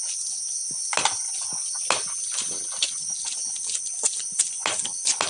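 A knife chopping raw meat on a wooden log chopping block: about eight sharp, irregular chops, the loudest two in the first half.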